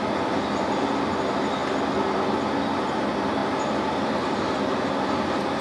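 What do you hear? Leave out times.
Bench metal lathe running steadily, its motor and gear train humming with several steady tones, while a tailstock-held drill bit bores into the spinning workpiece.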